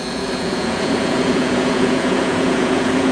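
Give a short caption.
1994 Oasis D-30L dehumidifier switched on with a click.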